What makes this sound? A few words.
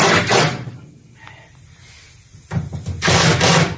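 cordless drill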